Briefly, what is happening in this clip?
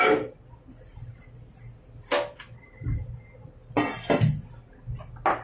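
Kitchen knife cutting carrot on a plastic cutting board.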